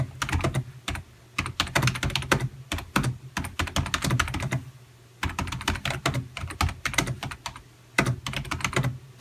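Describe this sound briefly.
Two-handed typing on a Razer DeathStalker gaming keyboard with low-profile chiclet membrane keys: a dense run of key clacks in bursts, with brief pauses a few times. The keys are not that loud compared to a mechanical keyboard. A low steady hum runs underneath.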